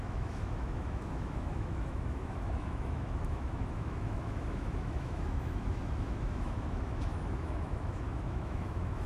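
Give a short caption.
City street ambience: a steady din of road traffic, with a deep low rumble under it.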